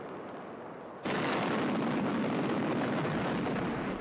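A sudden loud explosion about a second in, its rumble holding for two seconds or so and then easing off.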